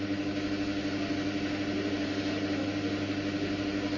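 Steady low electrical hum over a faint hiss, with no change throughout.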